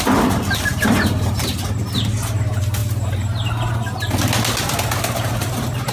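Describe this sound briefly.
Domestic pigeons feeding in a flock: several bursts of wing flapping.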